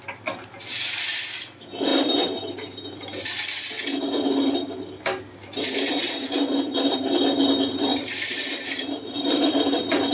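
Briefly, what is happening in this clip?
Automatic namkeen pouch packing machine running over a steady low hum.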